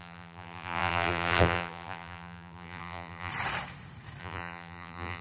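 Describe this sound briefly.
Fabric car cover rustling and swishing as it is pulled off an SUV and bunched up, in several long bursts.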